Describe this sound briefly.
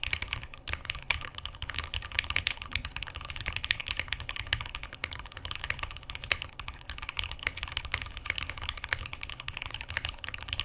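Fast, continuous typing on an FBTKL mechanical keyboard built with a soldered PCB, a POM plate, Gateron Ink switches and no foam, in a top mount. The key clacks run together.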